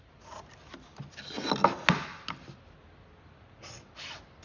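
Pencil drawing layout lines on a wooden board along a metal marking gauge: short scratching strokes, with a longer run of scratching and a couple of sharp clicks about two seconds in, and a few more strokes near the end.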